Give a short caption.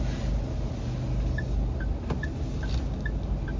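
A car idling at a standstill, heard from inside the cabin: a steady low rumble.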